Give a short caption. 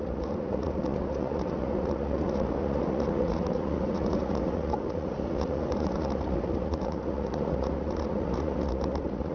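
Steady rush of wind over the microphone of a camera riding on a road bicycle at race speed, with tyre and road noise underneath and faint scattered ticks.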